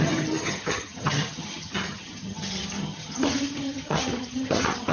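Plates, bowls, cups and cutlery clinking and knocking on a table as it is set for a meal, about a dozen separate knocks over a steady hiss.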